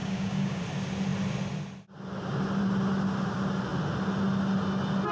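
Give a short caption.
Série 500 (Frota F) metro train running with a steady low hum.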